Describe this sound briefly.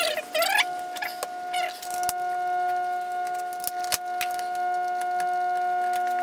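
Clicks, snaps and rattles of the plastic clips and grille panels of a Jeep JL's removed front grill being pried and handled.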